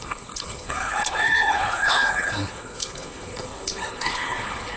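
A rooster crowing once, starting about a second in and lasting about a second and a half, with a few faint light clicks around it.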